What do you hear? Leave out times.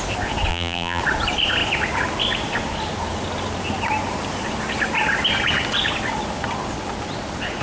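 Birds chirping in repeated short bursts of calls from the roadside bush.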